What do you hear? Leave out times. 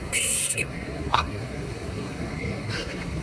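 Japanese macaques giving a few short rising coo calls and several brief harsh, high-pitched squeals over a steady rush of flowing hot-spring water.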